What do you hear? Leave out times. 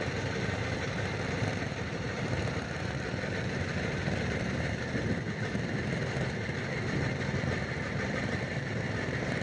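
Diesel engine machinery running steadily and loudly, from an engine-driven laterite block cutting machine and a Cat 424B backhoe loader close by.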